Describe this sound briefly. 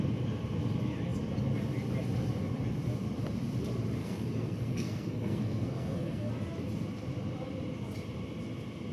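Elizabeth line Class 345 train running into an underground platform behind glass platform screen doors.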